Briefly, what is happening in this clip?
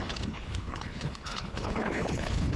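Mountain bike riding fast down a rough dirt singletrack: tyres rumbling over dirt and rocks, with the frame and components rattling at each bump. Wind buffets the camera's microphone in uneven gusts.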